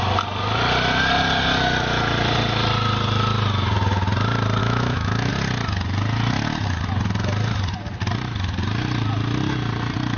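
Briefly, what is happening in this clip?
Trail motorcycle engine running at low revs, the throttle opened and closed in short swells as the bike is ridden slowly through tight turns.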